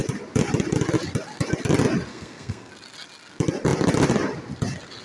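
Aerial fireworks going off: dense volleys of crackling pops from glittering crackle-star bursts, one through the first two seconds and another from about three and a half seconds in, with a quieter lull between.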